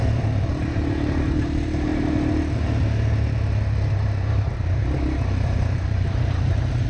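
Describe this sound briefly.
Yamaha TW200's 196 cc single-cylinder four-stroke engine running under way on a dirt trail.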